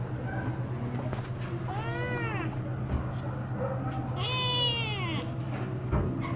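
Kitten meowing twice from inside a pet carrier, each meow rising and then falling in pitch, the second louder. A steady low hum runs underneath.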